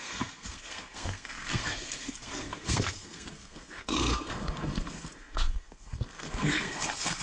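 A person breathing hard while clambering down among broken concrete blocks, with scuffs and knocks of shoes and hands on the rubble. The sharpest knock comes about two and a half seconds in.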